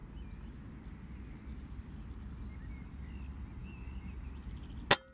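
Single sharp crack of a .177 Air Arms S400 pre-charged pneumatic air rifle firing, near the end, with a brief ring after it. Before it there is a low steady rumble and faint bird chirps.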